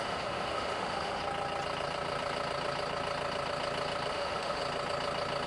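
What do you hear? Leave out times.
John Deere tractor's diesel engine running steadily.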